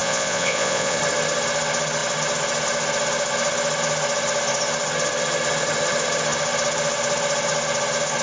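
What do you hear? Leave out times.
Servo-driven 4th-axis spindle on a CNC mini mill running at speed while a fixed drill spot- and peck-drills a through hole in the spinning aluminium part: a steady machine whine made of several tones at once.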